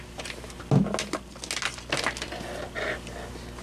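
Handling noise on a workbench as a power cord and its wires are moved about: a sharp knock about a second in, then several lighter clicks and rustles.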